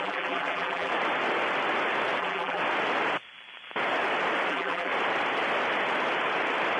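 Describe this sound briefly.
Steady loud static hiss from an Icom IC-746PRO receiver on the 145.80 MHz FM downlink of the space station, the noise of the FM receiver with no signal coming through.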